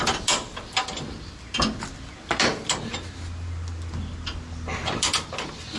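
Hand-ratchet come-along being cranked under heavy tension to draw a seized hoist cylinder rod out of its fitting. It gives irregular sharp ratchet clicks and metal clanks, with a low hum for a second or two in the middle.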